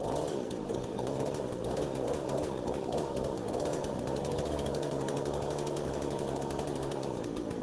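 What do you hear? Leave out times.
Poulan Woodshark two-stroke chainsaw engine running on its first run after ten years in storage, the throttle feathered with small blips to keep it from dying.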